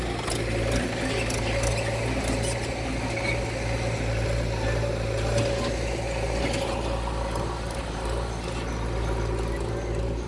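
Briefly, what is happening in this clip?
Diesel engines of a backhoe loader and tractors running steadily.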